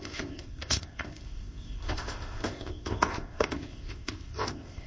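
Scattered clicks and small knocks of a hand tool being worked in the electrical compartment of an outdoor air-conditioner condensing unit, over a steady low hum.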